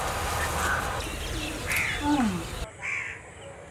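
Crows cawing a few times, short calls that fall in pitch, over a low steady outdoor background, which drops away briefly near the end.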